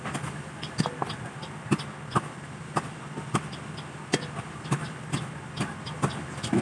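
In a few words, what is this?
knife chopping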